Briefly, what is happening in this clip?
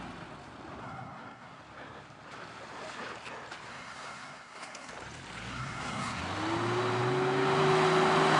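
Lifted Jeep Cherokee XJ's engine revving hard under load as it climbs a steep dirt hill.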